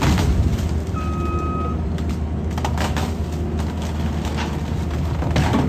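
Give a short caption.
Compact track loader's diesel engine running under load while its disc mulcher grinds through brush and small trees, with repeated sharp cracks as wood is shredded.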